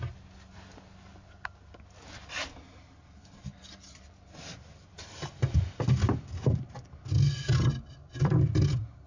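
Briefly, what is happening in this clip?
Wooden boards and a plywood panel being handled and set on a 2x4 frame: scattered knocks, thunks and scrapes of wood.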